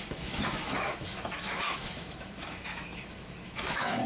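Two pit bulls play-wrestling: scuffling and panting, with short dog noises, and getting louder in the last second.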